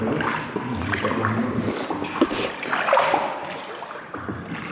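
Paddled tour boat gliding along an underground river inside a limestone cave: soft water splashes and scattered small knocks.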